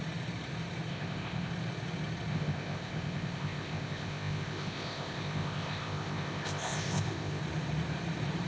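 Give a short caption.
Car running in traffic: steady engine and road noise with a strong low rumble.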